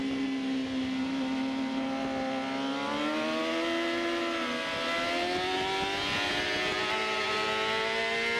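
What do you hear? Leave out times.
Yamaha R6 inline-four race engine heard from on board at high revs, rising in pitch and stepping down at each upshift.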